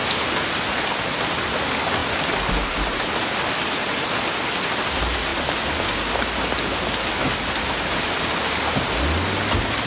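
Heavy rain pouring steadily, with a few short low rumbles under it.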